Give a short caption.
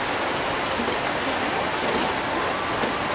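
Eggplants grilling on a wire mesh over a charcoal fire, giving a steady sizzling hiss, with a couple of sharp clicks.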